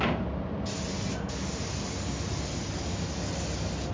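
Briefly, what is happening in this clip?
Compressed-air paint spray gun hissing as it sprays a car body, cutting out briefly several times where the trigger is released between passes, over a steady low hum.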